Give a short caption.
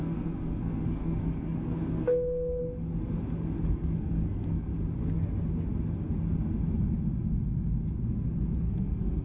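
Boeing 737-800's CFM56 engines running at taxi power, heard inside the cabin as a steady rumble with a low hum.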